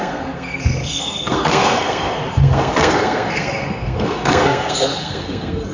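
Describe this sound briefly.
A squash rally.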